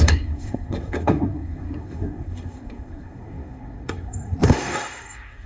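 A single shot from a custom Umarex Notos PCP air rifle about four seconds in: a sharp crack with a brief ringing tail, from a shot of a little over 35 foot-pounds. Before it come a few soft handling clicks.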